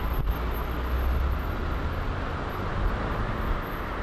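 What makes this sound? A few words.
traffic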